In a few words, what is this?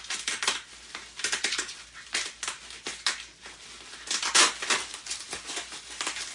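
bubble wrap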